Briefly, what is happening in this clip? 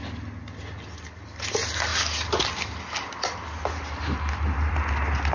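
Scattered light clicks and a brief rustle from handling a clear plastic resin cup against a timber slab, over a low steady hum.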